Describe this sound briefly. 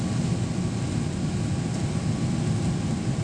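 Airliner engines and airflow heard inside the passenger cabin during the climb after takeoff: a steady, loud low rumble with a few faint steady tones above it.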